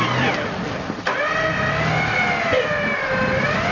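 Mitsubishi Pajero Sport's engine revving hard under load in deep snow, its pitch wavering up and down as the revs rise and fall, with a brief break a little over a second in.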